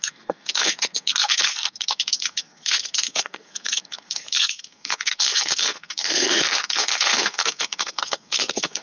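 Foil wrapper of a trading-card pack crinkling and tearing as it is opened by hand, a string of short irregular crackles that is densest in the middle.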